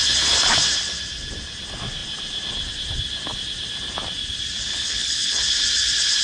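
Forest insects buzzing in a steady, high chorus that swells, fades back about a second in, and builds again near the end, with scattered short crackles.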